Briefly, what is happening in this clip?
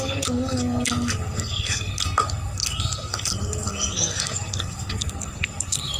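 Close-up eating sounds: chewing with many short wet mouth clicks, and a hand squishing rice and lentil dal on a steel plate.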